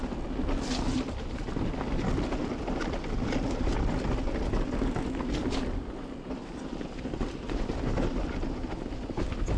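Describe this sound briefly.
Canyon Torque:ON electric mountain bike riding down a dirt singletrack: tyres rolling over dirt and dry leaves and the bike rattling over bumps, with a steady low hum and sharp knocks now and then.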